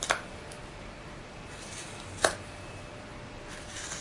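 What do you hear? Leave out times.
Hook knife carving out the bowl of a birch kuksa blank: repeated short scraping cuts through the wood, with now and then a sharp click as a cut breaks free.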